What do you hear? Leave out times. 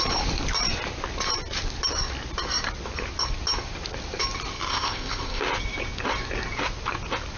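Close-miked chewing and crunching of food, full of small wet mouth clicks.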